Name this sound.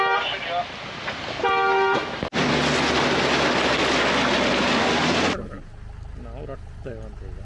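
car horn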